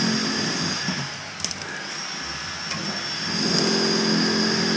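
Light metallic clinks as the nut of a braided stainless toilet supply line is worked onto a chrome angle stop valve by hand, with one sharper click about one and a half seconds in. A steady low hum comes in a little past halfway.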